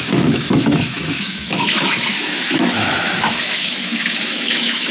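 Irregular knocks and wet scraping from clearing grease and food debris out of a plugged kitchen sink drain.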